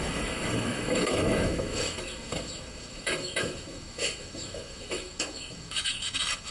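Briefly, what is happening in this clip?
A person clambering out of a dirt-track race car: irregular knocks, rubbing and creaks as his body brushes and presses against the seat, roll cage and bodywork.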